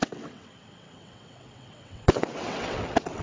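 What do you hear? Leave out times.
Sky King 30-shot aerial firework cake firing.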